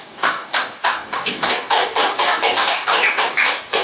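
Scattered audience applause, made of distinct, irregular hand claps rather than a dense wash.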